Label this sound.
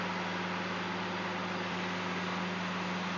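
combine harvester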